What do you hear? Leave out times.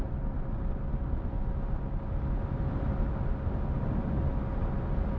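Steady rush of wind and road noise with the drone of a maxi-scooter's engine, cruising at highway speed of around 110 km/h.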